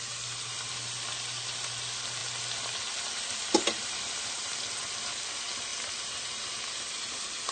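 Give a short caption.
Escargot frying in a pan with minced garlic and diced peppers.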